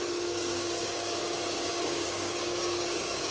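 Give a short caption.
Simple handheld electric mixer running steadily, its beaters whipping a partly frozen green-corn ice cream base in a large bowl.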